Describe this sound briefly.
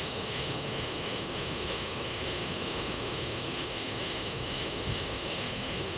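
Loud, unbroken high-pitched chorus of night insects.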